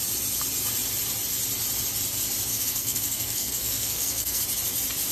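A steady, even hiss with no rhythm or change. A short voiced sound comes near the end.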